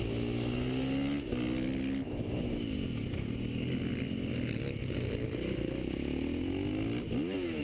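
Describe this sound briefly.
KTM supermoto motorcycle engine under hard riding, its pitch climbing repeatedly as it accelerates through the gears and dropping on the shifts and braking into corners.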